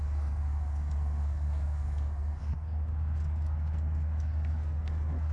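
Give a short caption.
Loud, steady low rumble of a vehicle in motion, with a few faint clicks.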